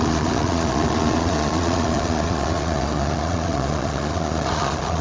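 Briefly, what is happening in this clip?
GEU-40 diesel-electric locomotive running steadily as it pulls a container freight train away, with a continuous engine drone and the rumble of the wagons rolling past.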